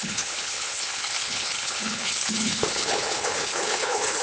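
Butter boiling down into ghee in an aluminium pot, sizzling steadily as its water boils off in a white froth. A metal spoon stirs it, with a single click about two and a half seconds in.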